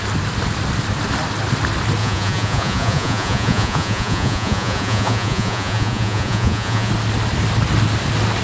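A tour boat's motor running steadily under way, a low hum beneath a rushing noise of wind on the microphone; the hum grows stronger a little past halfway through.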